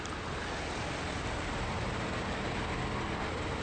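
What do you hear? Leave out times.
A box truck's aluminum tuckaway liftgate being worked.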